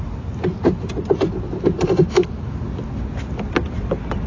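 A run of irregular sharp clicks and knocks over a steady low rumble of street traffic.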